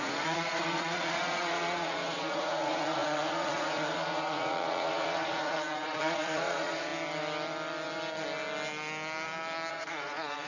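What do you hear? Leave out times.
Several small racing motorcycles at full race pace, their high-revving engine notes overlapping, rising and falling as the riders accelerate and back off through the corners.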